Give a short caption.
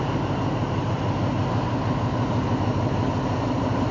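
Diesel-electric locomotive hauling a passenger train away from a station at low speed, its engine drone getting louder as it approaches and passes close by.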